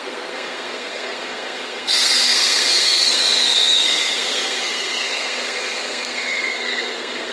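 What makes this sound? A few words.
locomotive whistle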